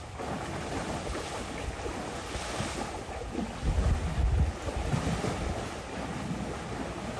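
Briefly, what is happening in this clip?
Wind rushing over the microphone, swelling and easing.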